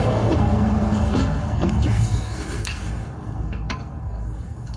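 A low steady motor hum, likely a vehicle engine, that fades over the first two and a half seconds, with a few sharp metallic clicks of tools and brake parts being handled.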